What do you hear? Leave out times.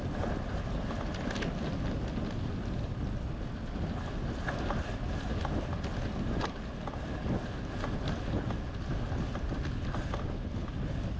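Wind rushing over the microphone of a bicycle-mounted camera while riding, with scattered small clicks and rattles from the bike throughout.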